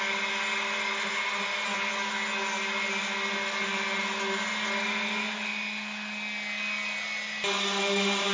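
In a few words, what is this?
sander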